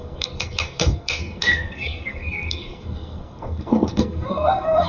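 Light plastic clicks and taps of a small action figure and its plastic stand being handled and set down, a cluster of them in the first couple of seconds. Birds chirp in the background.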